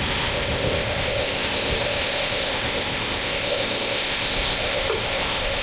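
Steady hum at one pitch over a soft hiss, with a single sharp click about five seconds in.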